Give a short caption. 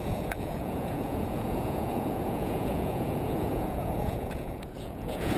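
Wind rushing over the microphone of a camera held out on a pole during a tandem paraglider flight.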